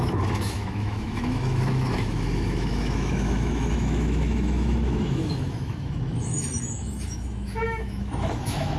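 Natural-gas Mack LE refuse truck with an Amrep Octo automated arm: a few knocks from the arm and cart at the start, then the engine builds up and its pitch rises as the truck pulls ahead. Near the end a brief high squeal and air-brake sounds come as it stops, and the engine settles back to a steadier run.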